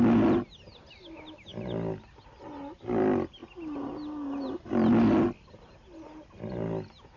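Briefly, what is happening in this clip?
Domestic cat meowing.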